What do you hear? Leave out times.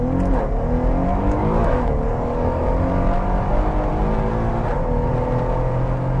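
Infiniti Q50 Red Sport's twin-turbo VR30 V6, built to about 1000 hp on Garrett G25-550 turbos, heard from inside the cabin while accelerating.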